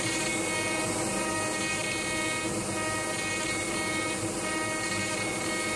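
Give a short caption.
CNC router spindle running at a steady whine, several tones at once over a constant hiss.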